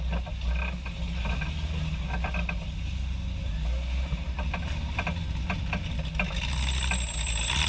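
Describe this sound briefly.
Off-road vehicle's engine running at low trail speed with a steady low rumble, under frequent clattering knocks and rattles as it crawls over the rough dirt trail.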